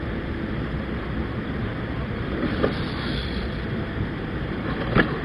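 Steady rushing background noise while a 1/24-scale Axial SCX24 rock crawler works over creek-bed rocks, with a light click about two and a half seconds in and a sharp knock near the end as the little truck strikes rock.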